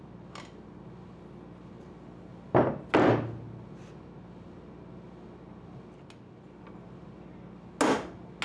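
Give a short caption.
Steel parts knocked and set down on a wooden workbench, a few loud sharp clanks over a steady hum.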